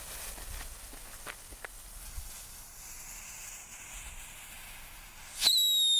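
Lit fuse of a Sirenenheuler whistling firework fizzing for several seconds, then near the end it launches with a loud, piercing whistle that slowly drops in pitch.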